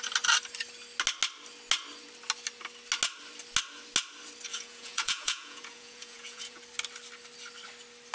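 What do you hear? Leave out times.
Steel pipe clamps being handled and adjusted on a clamped-up wooden panel: rubbing and scraping.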